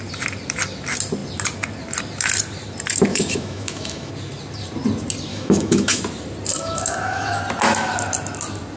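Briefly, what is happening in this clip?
Irregular small clicks and taps of a screwdriver and screws against a plastic 16-amp three-pin plug as it is unscrewed and opened.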